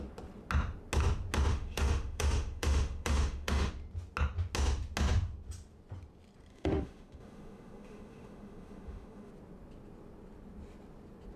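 Small hammer tapping a metal pin into a hole in a wooden board: a quick run of sharp blows, about three a second, for some five seconds, then a single further blow about six and a half seconds in.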